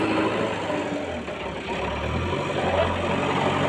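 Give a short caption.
JCB backhoe loader's diesel engine running at close range, its note rising and falling several times as it is throttled up and down while manoeuvring.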